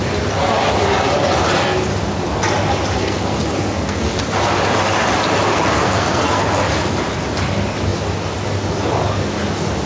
Soundscapes > Urban
AMBTran Trainstation GILLE VIENNA ZoomH3VR 2026-01-12 BFormat 5.6 16
3d, ambisonics, announcement, people, public, trainstation